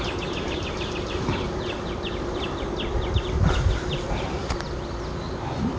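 Honeybees buzzing around an open hive, a steady hum. Behind it runs a rapid high chirping, about six pulses a second, that fades out about two-thirds of the way through, over a low wind rumble on the microphone.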